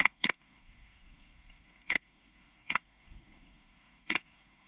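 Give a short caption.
Computer mouse clicking: about seven sharp single clicks at irregular intervals.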